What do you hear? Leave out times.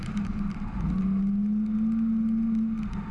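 Drift car's engine heard onboard, held at high revs for long steady stretches, with the pitch sagging and climbing again as the throttle changes.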